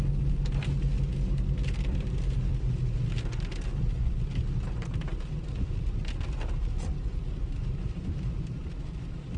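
Heard from inside a car driving through heavy rain on a water-covered street: a steady low rumble of the tyres through the water, with rain on the car and the windscreen wipers sweeping on continuous. A few brief, sharper sounds are scattered through it.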